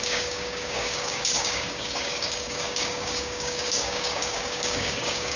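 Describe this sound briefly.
Rain falling, with many separate drops striking nearby surfaces as sharp clicks.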